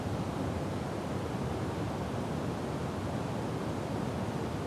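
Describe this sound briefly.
River waterfall pouring over a rock ledge into a pool: a steady, even rush of falling water, fullest in the low and middle range, with no change in level.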